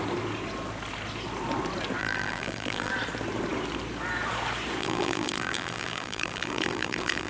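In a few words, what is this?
lemur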